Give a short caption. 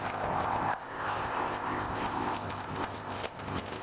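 Steady rushing noise of a bicycle ride on a wet street: wind over the microphone and tyre hiss on wet pavement, with a few short dips.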